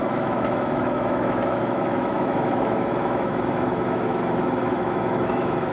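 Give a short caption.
Small DC electric motor driving an AC generator, running with a steady hum while loaded by a floodlight bulb.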